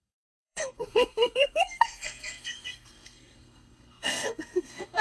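A person laughing in quick, high-pitched repeated bursts, starting about half a second in, easing off, then breaking into laughter again near the end.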